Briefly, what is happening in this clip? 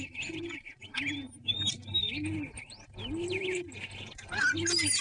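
Birds calling: a low call repeated over and over in short arching notes.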